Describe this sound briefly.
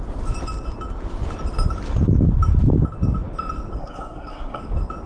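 A hunting dog's collar bell jingling faintly as the dog works through cover.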